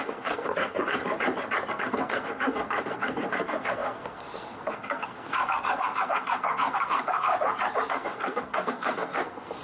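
Block plane cutting along the edges of a hardwood piece in quick short strokes, a dry rasping scrape about four times a second. The strokes stop for about a second midway, then start again.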